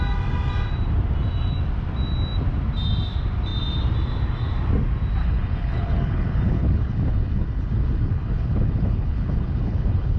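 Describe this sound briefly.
City road traffic with a steady low rumble of tyres and wind, and vehicle horns honking over it several times.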